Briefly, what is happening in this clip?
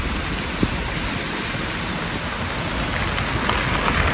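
Outdoor street ambience: a steady rushing noise.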